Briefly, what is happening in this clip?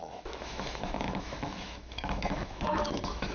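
Exaggerated mouth noises of a person eating and licking a plate.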